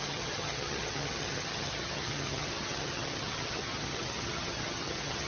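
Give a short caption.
Waterfall running high after heavy rain: a steady rush of floodwater pouring over a wide ledge and churning below it, even and unbroken throughout.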